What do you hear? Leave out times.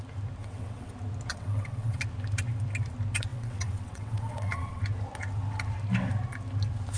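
Soft wet clicks and smacks of a mother cat licking her newborn kitten, over a steady low hum.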